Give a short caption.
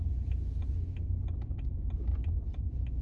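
Car driving, heard from inside the cabin: a steady low rumble of engine and road noise.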